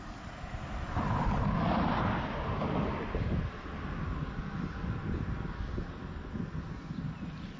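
A vehicle passing by, its road noise swelling and fading over about three seconds, followed by a steady low rumble of wind on the microphone.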